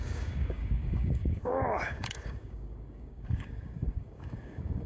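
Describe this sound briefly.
Footsteps on rubble and debris.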